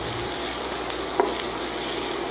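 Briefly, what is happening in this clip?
Shredded Brussels sprouts sizzling in oil in a stainless steel skillet as they are stirred with a wooden spatula.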